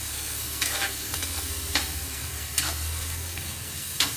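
Shrimp and tomato sizzling in a hot metal wok while a spatula stirs and scrapes them, with several sharp clinks of the spatula against the wok.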